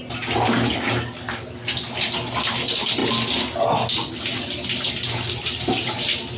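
Water poured from a plastic dipper over a man's head and body, splashing down onto him and the concrete floor, pour after pour.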